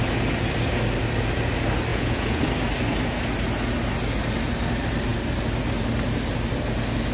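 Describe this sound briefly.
Scania R truck's diesel engine idling steadily.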